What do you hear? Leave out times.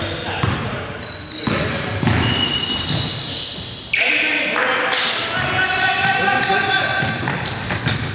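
Game sound of a basketball game in a gym hall: a ball bouncing on the hardwood court, sneakers squeaking and players calling out, all echoing in the hall.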